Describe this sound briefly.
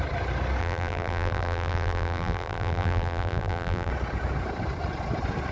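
2007 Suzuki Hayabusa's 1300 cc inline-four engine, just started.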